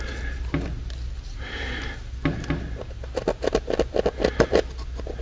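Pencil tracing on an HDPE plastic panel: a quick run of short scratching strokes starting about two and a half seconds in and lasting about two seconds.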